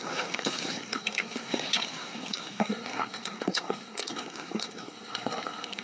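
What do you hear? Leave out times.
Close-miked eating of chicken biryani and fried chicken lollipops by hand: chewing and biting, with many short, irregular mouth clicks and crunches.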